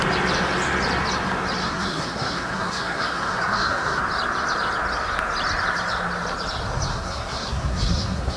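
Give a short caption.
Outdoor ambience of many birds chirping over a steady background hiss.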